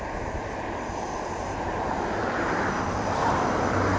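Diesel multiple-unit passenger train approaching along the line, its engine hum and wheel noise growing steadily louder.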